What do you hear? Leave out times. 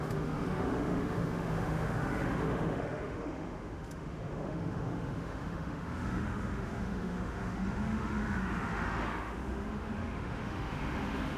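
Several cars passing one after another at low speed, their engines running with tyre and road noise.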